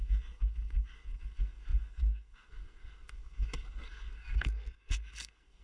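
Wind buffeting the microphone of a body-worn GoPro as its wearer runs, with heavy thuds of footfalls. A few sharp knocks come about three quarters of the way through as the football is caught and the wearer goes down near the turf.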